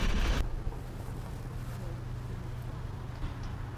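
Wind and road noise on a camera held out of a moving van's window, which cuts off after about half a second. A faint steady low hum follows.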